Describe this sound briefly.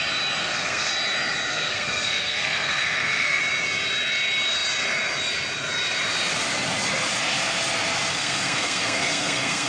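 A Cessna 550 Citation II's twin Pratt & Whitney JT15D turbofans run as the jet taxis after landing.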